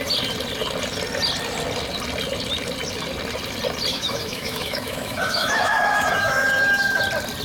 face à l’église à proximité du lavoir.
Les coqs du hameau en appellent au réveil de tous
facing the church near the laundry.
The roosters of the hamlet call for the awakening of all
22 April 2019, 08:29